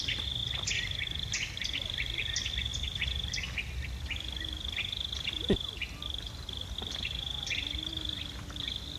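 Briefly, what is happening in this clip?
Insects chirring in a steady high-pitched trill broken by short gaps.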